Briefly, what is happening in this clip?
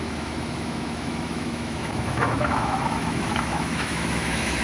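Volvo EW145B wheeled excavator's diesel engine running steadily as its hydraulic arm digs mud and rubbish out of a drain and swings the bucket.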